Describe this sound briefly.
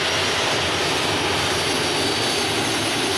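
Jet engines of a Boeing 737 Classic freighter running steadily at taxi power as the aircraft taxis past, a continuous rushing rumble with a thin high whine.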